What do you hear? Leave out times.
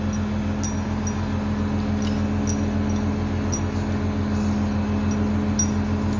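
A crane's engine running steadily, a low even drone.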